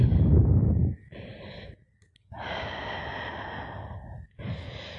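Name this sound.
animal breathing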